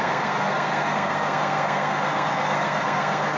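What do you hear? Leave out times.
A steady machine drone with a constant low hum under it.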